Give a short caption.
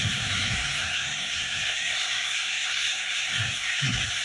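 Heavy rain pouring steadily, a dense even hiss, with low rumbling surges of wind coming and going.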